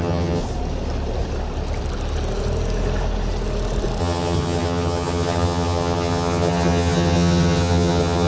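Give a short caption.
Suzuki outboard motor running steadily, driving the boat along, with water churning in its wake.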